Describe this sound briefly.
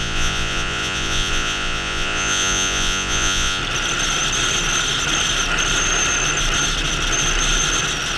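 A car driving on a paved road: a steady low engine hum under tyre and wind noise.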